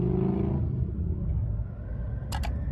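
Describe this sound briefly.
Motorcycle engines and road noise while riding slowly down a street.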